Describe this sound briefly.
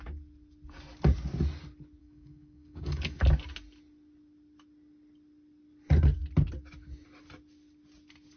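Handheld hydraulic lug crimper being worked on a 6-gauge copper cable lug.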